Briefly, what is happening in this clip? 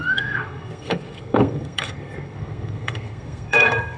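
A peeled eggplant grated on a metal box grater.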